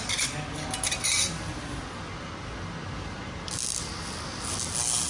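A small metal test plate clinks and scrapes as it is handled and set down on a hard stone floor, a few short sharp clicks, with a steady low hum from the air-cooled laser cleaning machine underneath.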